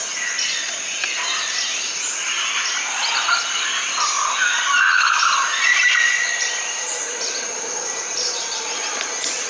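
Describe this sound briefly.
Tropical rainforest dawn chorus: many birds calling and chirping at once over a steady high-pitched insect drone.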